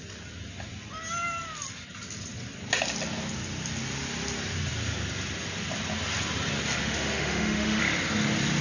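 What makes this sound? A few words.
cat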